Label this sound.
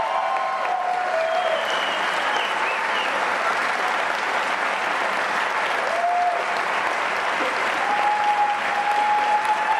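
crowd applause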